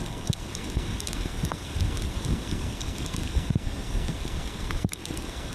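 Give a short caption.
Heavy sleet falling: ice pellets hitting snow and pavement make a steady fine hiss with many small ticks.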